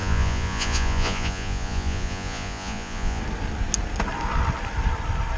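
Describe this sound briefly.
Steady low rumble of wind and tyres on the microphone while riding a bicycle along a dirt trail, with a few light clicks and rattles.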